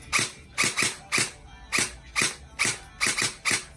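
G&G ARP9 airsoft electric rifle (AEG) firing single shots on semi-auto through a chronograph for an FPS check, reading around 350 FPS. About ten sharp shots come in quick, uneven succession, some in close pairs.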